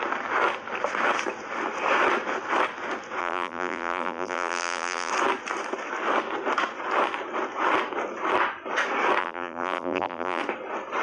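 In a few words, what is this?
ice chewing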